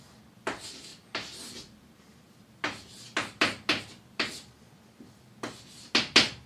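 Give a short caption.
Chalk writing on a chalkboard: quick runs of sharp taps and short strokes as symbols are written, with brief pauses between runs.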